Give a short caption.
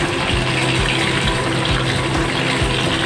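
Hilsa fish steaks sizzling steadily as they shallow-fry in a little hot oil in a kadai.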